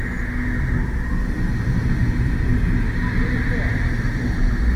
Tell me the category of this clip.
Soundscapes > Nature